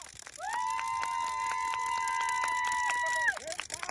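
A high-pitched voice holding one long, steady shout for about three seconds, starting just under a second in.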